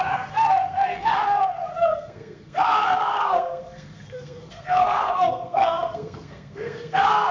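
A voice screaming in panic: loud, high-pitched cries one after another, about eight of them, each under a second long.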